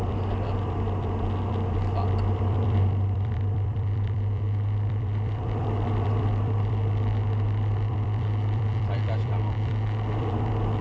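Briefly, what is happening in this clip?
Honda Civic Type R EP3's K20A four-cylinder engine droning steadily at motorway speed, heard inside the cabin over tyre and road noise.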